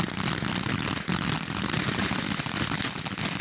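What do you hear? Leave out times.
Firework fountain burning on the ground: a steady rush packed with dense crackling pops.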